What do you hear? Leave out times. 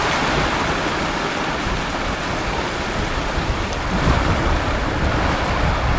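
Steady rush of running water from the creek and its partly frozen waterfall, with an uneven low rumble of wind on the microphone.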